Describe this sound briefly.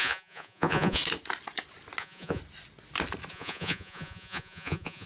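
A steel hammer strikes the axle of a Bugaboo Cameleon front swivel wheel to drive it out through the ball bearings so the wheel can come off.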